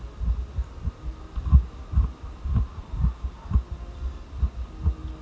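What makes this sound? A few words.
handling noise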